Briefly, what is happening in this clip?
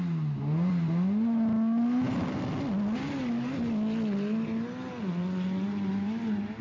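Sand drag car engine revved on the line in repeated rising and falling blips.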